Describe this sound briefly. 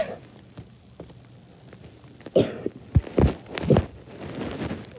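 A child close to the microphone coughing and clearing the throat, with rubbing and knocking as the phone is handled.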